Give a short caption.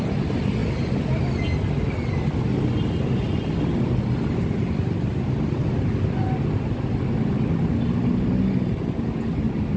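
City street traffic: cars and motorcycles driving past with a steady low engine rumble.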